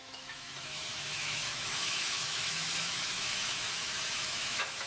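Marinated chicken pieces sizzling as they hit hot oil in a frying pan. The hiss builds over the first second, then stays loud and steady. There is a light knock near the end.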